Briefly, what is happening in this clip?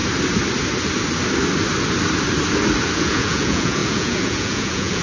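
A stuck car's engine revving as the car is pushed from behind to free it, under a loud steady rushing noise.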